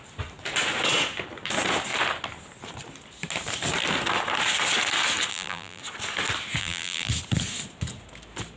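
Sheets of paper rustling and crinkling as they are handled and smoothed flat by hand on a table, in irregular stretches with a few sharper ticks near the end.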